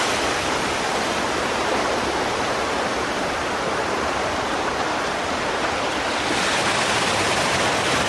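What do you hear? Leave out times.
Small sea waves breaking on a sandy beach.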